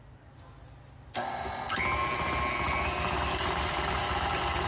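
Electric stand mixer switched on about a second in and turned up in steps, its motor whine rising with each speed change as it beats cream to churn it into butter.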